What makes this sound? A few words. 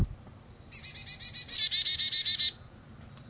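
chickadee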